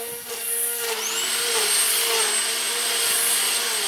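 Grass trimmer motor running with a steady whine; its high tone sweeps up in pitch about a second in, as the motor speeds up.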